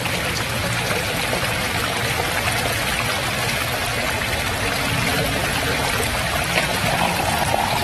Taomi Line., Puli Township - The sound of water
The sound of water
Zoom H2n MS+XY